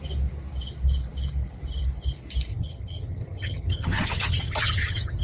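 Live fish and water splashing as a bucket of fish is tipped into a barrel, loudest for about a second near the end, over a regular chirping of crickets.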